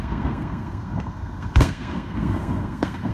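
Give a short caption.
Aerial firework shells bursting overhead in a series of sharp bangs at irregular intervals.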